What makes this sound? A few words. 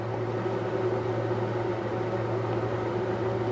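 machine hum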